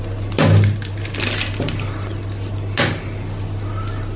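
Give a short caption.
Black plastic stencil film being peeled off a freshly painted sign, crinkling, with sharp clicks now and then.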